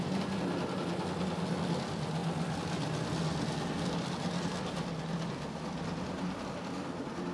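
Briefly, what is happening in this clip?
Motorised large-scale (LGB) model tram running along the track: a continuous mechanical whir from its small electric motor and gearing, together with the wheels running on the rails.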